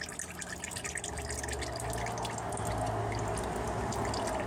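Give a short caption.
Transmission fluid trickling and dripping out of the open level-check plug hole of a Ford Powershift 6DCT450 dual-clutch gearbox: the excess from a slight overfill running off as the fluid settles to the correct level.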